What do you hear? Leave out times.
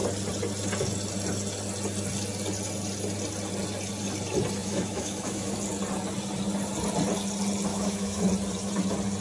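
Siemens WD14H420 washer-dryer running a wash programme: a steady hum with running water inside the machine.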